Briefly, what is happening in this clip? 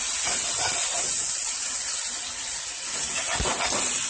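Chopped ash gourd frying in oil in a wok, sizzling steadily while a spatula stirs and scrapes it around the pan, with occasional sharp scrapes and knocks against the pan.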